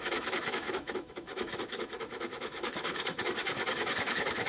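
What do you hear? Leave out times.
Plastic scraper card drawn back and forth across a hardened wax fill in a finished wood surface, scraping the excess wax level with a rapid scratchy rasp.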